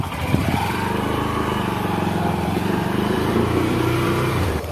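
Motorcycle engine pulling away, its note rising slightly as it speeds up, then dropping quieter near the end.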